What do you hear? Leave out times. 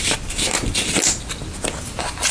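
Sharp, scattered clicks and taps of plastic makeup tubes and caps being handled and opened.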